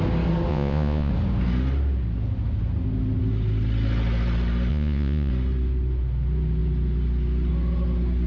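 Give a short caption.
A four-cylinder dirt-track race car's engine heard from inside the cockpit.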